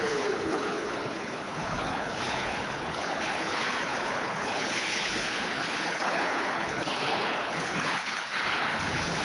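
Loud, steady crowd noise from hockey spectators cheering and shouting, dipping briefly twice near the end.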